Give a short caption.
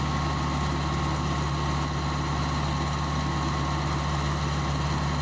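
Vermeer 630 stump grinder's air-cooled engine running steadily, with a thin steady whine over it.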